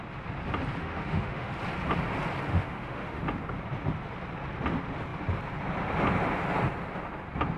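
Typhoon wind and heavy rain: a steady rushing hiss that swells and eases, with scattered sharp taps.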